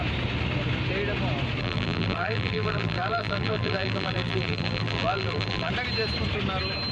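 A man talking outdoors over loud street traffic noise with a steady low engine hum; the noise and voice cut off suddenly near the end.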